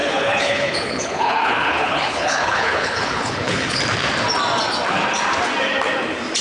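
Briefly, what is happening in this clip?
Indoor football match in a reverberant sports hall: the ball thumping off feet and the floor, short high squeaks, and players and spectators shouting throughout.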